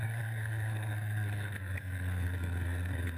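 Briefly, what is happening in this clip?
Superkart's 250cc two-stroke engine at racing speed, heard on board on a wet track.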